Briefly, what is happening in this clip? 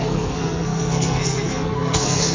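Steady low machine hum, with a few faint brief hisses of a salt-and-sugar cure mix being sprinkled by hand onto a raw salmon fillet.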